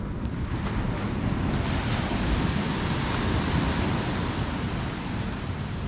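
Surf washing onto a sandy beach in a steady, continuous rush, with wind rumbling on the microphone.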